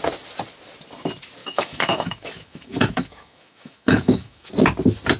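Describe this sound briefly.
Irregular clinks and knocks of hard objects being handled and set down, coming in clusters with short pauses between.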